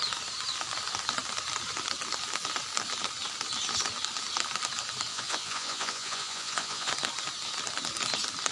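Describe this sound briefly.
Steady rain falling on garden foliage and a bamboo rail: a dense, even patter of countless small drop impacts.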